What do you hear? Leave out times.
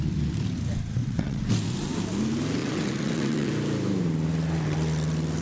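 Napier-Bentley's three-bank W12 Napier Lion aero engine running at low revs.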